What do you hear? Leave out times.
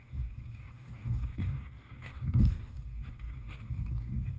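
Heritage 18 open-water rowing shell being sculled at a steady pace.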